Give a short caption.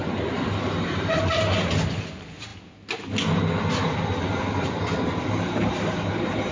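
KMZ passenger lift (1986) running: a steady low hum and rattle from the car and its machinery.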